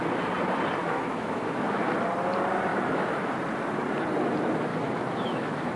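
Steady vehicle engine and street-traffic noise, motorcycle included, on an old, hissy TV soundtrack.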